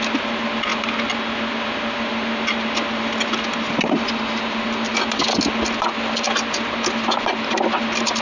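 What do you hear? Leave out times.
Metal parts knocking and clinking on a wooden bench as a burner motor's steel mounting flange and its bolts are handled and fitted with a hand tool.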